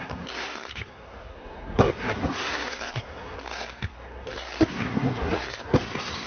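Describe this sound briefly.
Firework display.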